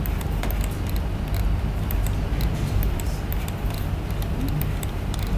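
Irregular light clicks and ticks from a computer mouse, its buttons and scroll wheel, over a steady low hum.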